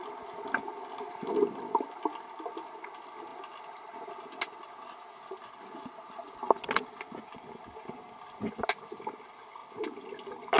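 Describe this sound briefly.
Water and air bubbles in a swimming pool heard underwater.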